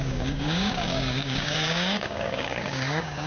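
Off-road 4x4 truck engine revving up and down over and over, its pitch rising and falling roughly once a second, with a hiss partway through.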